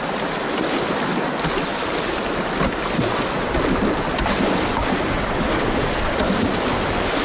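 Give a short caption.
Rushing whitewater of a river rapid, heard from a kayak running through it, growing louder as the boat moves into the rough water.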